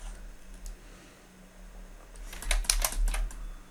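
A quick run of computer keyboard key clicks about two and a half seconds in, over a faint steady low hum.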